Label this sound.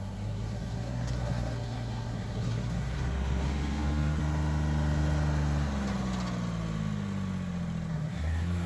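tracked dumper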